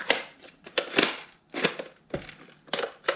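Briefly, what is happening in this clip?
Irregular plastic clicks, clacks and knocks as a Coffee Cannon Pod Pistol, a gun-shaped plastic K-Cup pod dispenser, is handled: its parts worked, its magazine taken out and K-Cup pods set down on a wooden counter.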